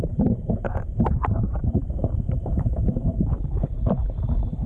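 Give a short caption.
Muffled underwater rumble of moving water in a Lena sturgeon rearing tank, heard from a camera under the surface. On top of it come frequent small knocks and clicks as juvenile sturgeon crowd and brush against the camera housing.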